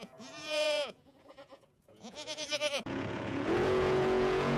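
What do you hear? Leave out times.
Goats bleating: five separate quavering bleats, the fourth longer and louder.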